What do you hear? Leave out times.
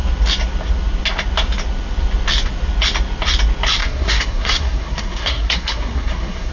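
Ratcheting hex-bit driver clicking in quick irregular runs as it is worked back and forth on a bolt in the fork crown, over a steady low hum.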